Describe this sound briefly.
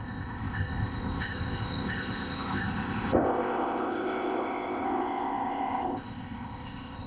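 Air horn of an approaching BNSF diesel freight train sounding three blasts.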